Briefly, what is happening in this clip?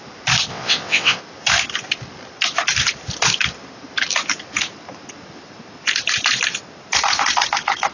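Computer keyboard typing in irregular bursts of quick keystrokes with short pauses between them.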